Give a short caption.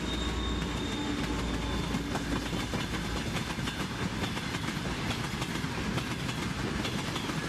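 ST44 'Gagarin' diesel locomotives, two-stroke V12 engines, approaching with a low throbbing beat that grows steadily louder.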